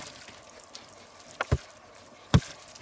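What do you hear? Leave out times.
Bread dumpling filling being pushed by hand into a raw goose's cavity: soft handling and squishing sounds, with several short knocks or taps.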